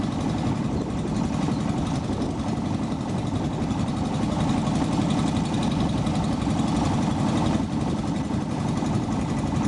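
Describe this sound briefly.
A boat's engine running steadily, a low, even drone with no change in pitch.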